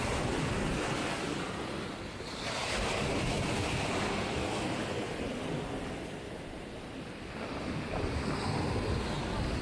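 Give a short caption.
Waves washing onto a pebble beach.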